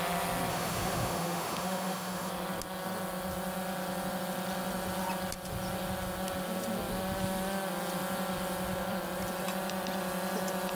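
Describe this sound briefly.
Quadcopter drone's propellers buzzing steadily in flight, the pitch shifting slightly now and then.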